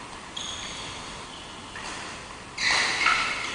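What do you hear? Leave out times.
Badminton rally.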